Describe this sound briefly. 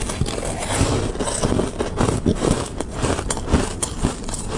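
Biting and chewing refrozen shaved ice, a dense, continuous run of crunches and crackles.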